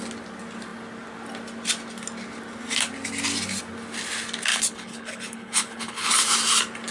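A steel knife blank being slid out of a cardboard sleeve and plastic wrapping by hand: short, scattered rustles and scrapes of cardboard and plastic, with a busier stretch of rustling near the end.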